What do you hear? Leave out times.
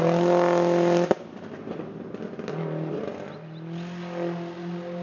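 Rally car engine revving hard under acceleration.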